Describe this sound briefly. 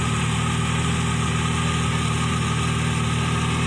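Off-road racing 4x4's engine idling steadily.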